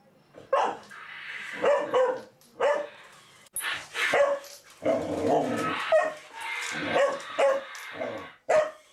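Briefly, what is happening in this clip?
Golden retriever puppy play-barking repeatedly in short, sharp runs of several barks. Between the runs there are a few longer stretches of rougher sound.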